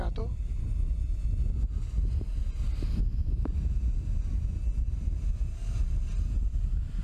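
Strong gusting wind buffeting the microphone: a loud, uneven low rumble.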